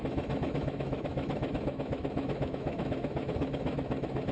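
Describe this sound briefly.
110 hp Case steam traction engine running belted to a brake (dynamometer) under load, its exhaust chuffing out the stack in a steady, unbroken beat.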